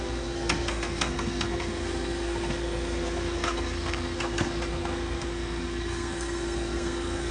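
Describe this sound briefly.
Pressure washer running steadily while spraying.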